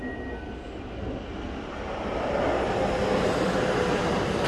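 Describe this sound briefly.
Keikyu 1000-series electric train pulling in on the adjacent track: rising running and wheel noise, with a motor whine falling steadily in pitch as it brakes.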